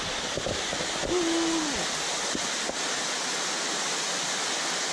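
Steavenson Falls waterfall: a steady, even rush of falling water that takes over after about three seconds. Before that, a few knocks and a short falling tone sound over fainter water noise.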